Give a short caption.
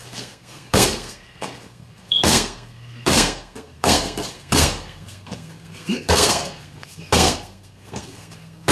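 Punches landing on a free-standing reflex punching bag.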